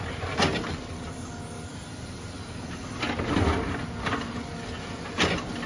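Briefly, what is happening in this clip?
Backhoe loader's diesel engine running under load.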